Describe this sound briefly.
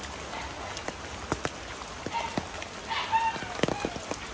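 Raindrops tapping irregularly on an umbrella over a steady hiss of rain.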